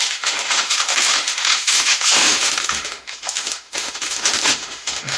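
Plastic snack bag of cheese popcorn crinkling as it is pulled open and handled, a dense run of crackles that thins out near the end.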